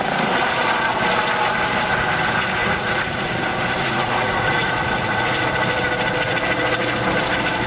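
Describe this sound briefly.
Eurocopter EC135 rescue helicopter flying away after take-off.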